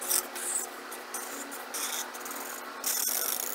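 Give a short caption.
Black marker drawing over lines on sketchbook paper: a run of short, irregular strokes of the tip on the paper, faint, over a steady low hum.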